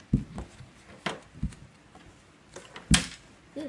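A handful of separate knocks and taps as hands handle a tabletop hockey game and its figures. The loudest knock comes about three seconds in.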